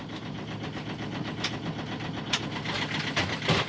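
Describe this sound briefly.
Sailboat's newly rebuilt inboard engine idling steadily on its first run, with a few sharp knocks and clunks over it.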